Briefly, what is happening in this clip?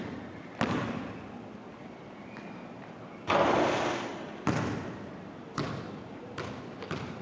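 Basketball bouncing on a hardwood gym floor.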